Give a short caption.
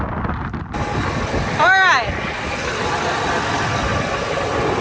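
A tractor engine running steadily.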